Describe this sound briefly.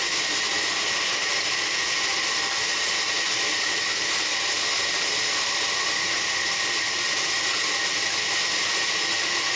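Sawmill band saw running and cutting through a large log: a steady hiss with a constant high whine.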